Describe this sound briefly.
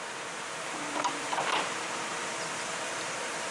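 Alstom Citadis low-floor electric tram passing close by: its wheels rolling on the rails and its electric traction drive whining in several steady high tones, fading as it pulls away.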